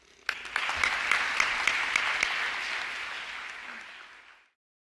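Audience applauding, with a few louder claps close by standing out at about three to four a second. The applause fades away near the end.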